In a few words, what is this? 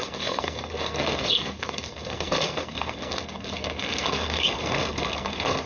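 potato chips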